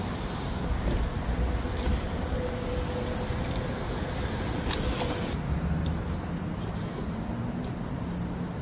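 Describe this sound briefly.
Collapsible folding hand cart being folded up, its plastic and metal frame clicking and knocking as the joints fold.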